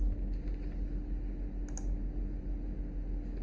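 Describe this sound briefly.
A few separate sharp computer mouse and keyboard clicks.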